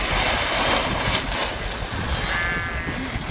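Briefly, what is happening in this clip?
Pellet feed poured from a sack into a metal trough.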